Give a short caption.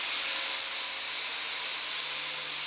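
Angle grinder with a flap disc grinding paint off steel down to bare metal.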